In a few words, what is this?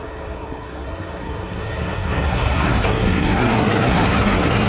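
jet engine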